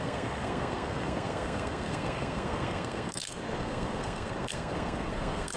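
Small campfire of eucalyptus leaves and twigs burning with a steady hiss and three sharp cracks past the middle: a loud double crack, then two single ones about a second apart.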